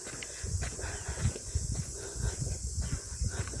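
Irregular low thumps and rumbling close on a handheld phone's microphone, with no steady rhythm.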